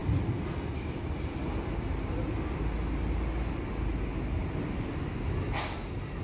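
Heavy diesel engine of an intercity coach rumbling steadily as the bus manoeuvres slowly, with a brief sharp hiss near the end.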